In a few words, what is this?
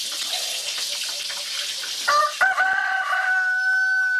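rooster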